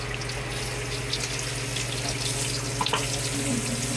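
Breaded chicken schnitzels shallow-frying in hot oil in two pans: a steady sizzle with scattered small pops and a sharper crackle about three seconds in.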